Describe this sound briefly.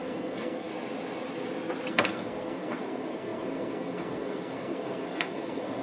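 Cooking utensils clinking: a ladle and spoon tapping against metal pots and a bowl at a gas range, over a steady kitchen background. Sharp clinks come one at a time.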